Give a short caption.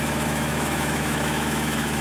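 Kubota L5018 tractor's diesel engine driving a Maschio rotary tiller through flooded paddy mud.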